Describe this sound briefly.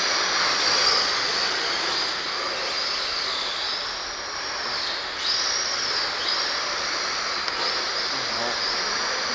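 Electric motors of radio-controlled drift cars whining up and down over and over as the throttle is worked, over the hiss of tyres sliding on a concrete floor.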